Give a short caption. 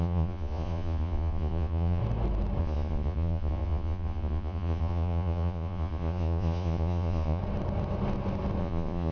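Scania OmniCity single-deck bus's diesel engine and running gear heard from inside the passenger saloon, a steady drone with road rumble.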